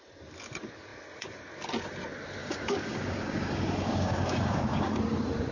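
A few sharp metallic clicks and taps from pliers working a hose clamp. From about halfway, a passing vehicle's rumble swells up and is loudest near the end.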